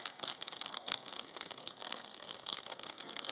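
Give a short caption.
Burning Christmas tree.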